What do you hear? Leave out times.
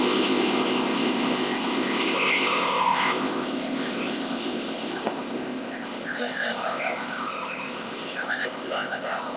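Busy street traffic noise with vehicles idling and moving.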